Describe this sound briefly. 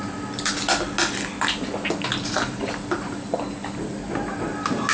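Small plastic cups of lemon juice being picked up, tipped back and set down on a table in quick succession: a string of irregular light clicks and taps, with sipping and gulping as two people race to drink them.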